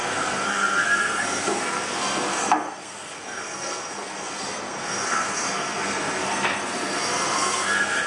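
Carving knife shaving a pine Dala horse blank by hand: steady scraping cuts with recurring high squeaks as the blade bites the wood. A sharp knock a little under two and a half seconds in, and the sound cuts off abruptly near the end.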